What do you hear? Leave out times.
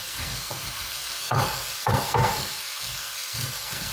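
Kitchen knife on a wooden cutting board cutting veal shank meat.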